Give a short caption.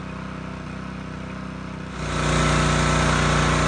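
Gas-powered pressure washer running steadily.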